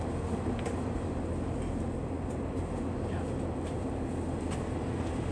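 Cabin noise inside a Class 142 Pacer diesel multiple unit: a steady rumble and hiss, with a few faint clicks.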